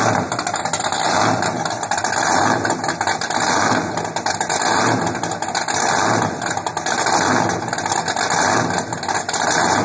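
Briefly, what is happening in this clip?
Inboard engine of an offshore powerboat running on its trailer, out of the water, exhausting through open transom exhaust tips.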